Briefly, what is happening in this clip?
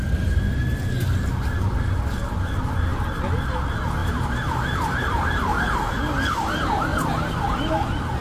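An emergency vehicle siren sounding on the road.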